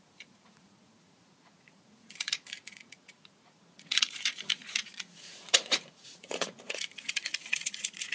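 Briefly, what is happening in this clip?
Plastic Plarail toy train cars (Keio Inokashira Line 1000 series) being handled: irregular clusters of light clicks and rattles as the cars are picked up, turned over and set down on a wooden floor.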